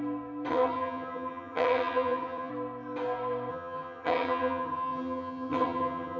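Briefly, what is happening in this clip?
The Kajetansglocke, a 2,384 kg bronze church bell tuned to B (h°) and cast in 1967 by Karl Czudnochowsky, swinging alone in its new oak bell frame.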